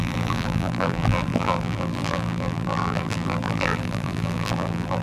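Golden retriever and Labrador retriever playing tug-of-war with a rope toy: dog play sounds and scuffling in short, scattered bits over a steady low hum.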